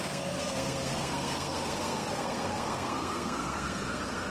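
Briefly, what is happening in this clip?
Ambulance siren wailing, its pitch sweeping slowly up and down.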